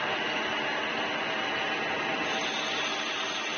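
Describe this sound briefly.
Steady machinery noise.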